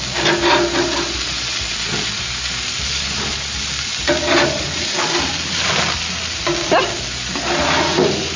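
Burgers sizzling on a hot grill grate, with a spatula scraping and clinking against the grate several times as the patties are flipped.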